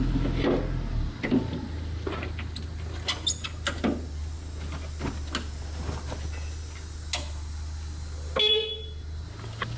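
Electric pallet jack horn sounding once near the end, a short buzzy beep. Before it come scattered clicks and knocks over a steady low hum.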